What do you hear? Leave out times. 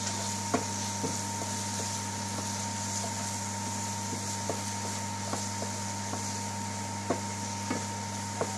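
Wooden spoon stirring onion paste and spices in a metal frying pan.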